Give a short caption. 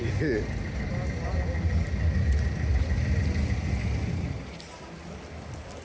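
Traffic on a rain-wet city street.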